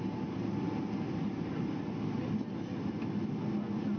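Cabin noise of a Boeing 777-300ER taxiing, heard from a window seat: a steady low rumble from the GE90 engines at taxi power and the wheels rolling on the taxiway, with a faint steady hum.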